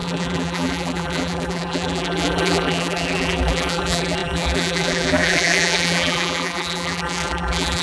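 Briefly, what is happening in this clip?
Electric 1/10-scale off-road RC buggies racing on a dirt track.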